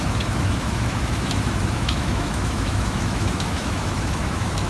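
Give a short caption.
Steady patter of wet snow falling and dripping onto wet pavement and nearby surfaces, with scattered small ticks of drops, over a steady low rumble.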